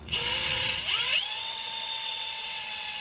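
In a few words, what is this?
power drill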